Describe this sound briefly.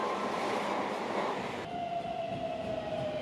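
Electric commuter train pulling out, its motor whine rising in pitch as it gains speed.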